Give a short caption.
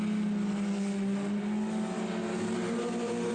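A pack of mini stock race cars on a dirt oval, several engines running hard at once. Their overlapping notes rise and fall in pitch as the cars lift for the turns and accelerate out of them.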